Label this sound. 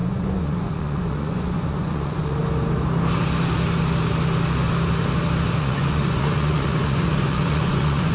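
diesel engine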